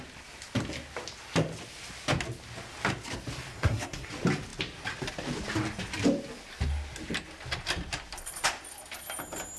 Dubrovnik, July 1992, climbing up the city bell tower - towards the end of war
Tonci Krasovac(73)leading us towards the top of the city bell tower and showing damages made by frequent shelling; by family tradition responsible for bells and the town clock, both wound up manually, he did it every day during the siege notwhistanding danger, his angina pectoris, one lost kidney and destroyed home. His bells and the local radio were the only sounds to be heard in the town without electricity -besides the sounds of bombardment. Kept spirits high.